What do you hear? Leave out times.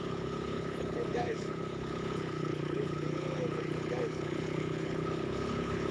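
Small ATV engine running steadily at a fairly even speed as the quad is ridden, with short, rising-and-falling voice sounds over it now and then.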